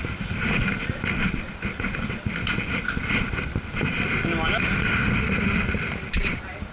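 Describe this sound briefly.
Handling noise from a small action camera being carried indoors and touched: scattered knocks and rubbing.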